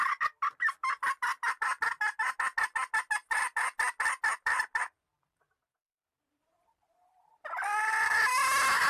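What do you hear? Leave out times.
Red junglefowl hen cackling.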